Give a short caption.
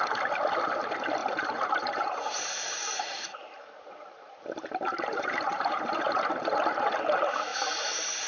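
Scuba diver breathing through a regulator underwater: three slow breaths, each a long rush of exhaled bubbles with a hissing regulator sound, separated by quieter pauses. A single sharp click sounds in the longest pause.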